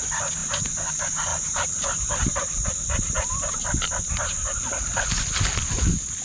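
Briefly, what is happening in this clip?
Dog running along a trail, heard from a camera mounted on its harness.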